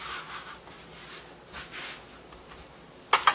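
Soft rubbing and shuffling of biscuit dough being handled on a floured countertop, then a sharp double knock of a hard object on the counter about three seconds in.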